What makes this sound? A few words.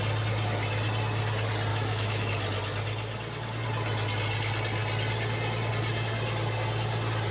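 tractor engine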